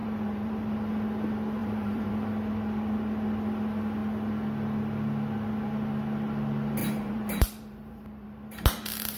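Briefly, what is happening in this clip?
A steady machine hum.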